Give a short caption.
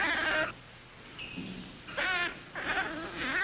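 Infant rhesus macaque calling.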